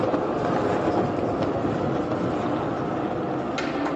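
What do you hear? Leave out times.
Skateboard wheels rolling on a concrete car-park floor with a steady roar, broken now and then by sharp clacks of the board popping and landing.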